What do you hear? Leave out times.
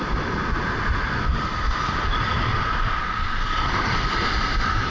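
Wind buffeting the microphone in low, rumbling gusts, with the wash of surf breaking on the beach behind it.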